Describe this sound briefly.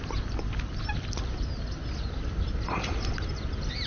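Small birds chirping.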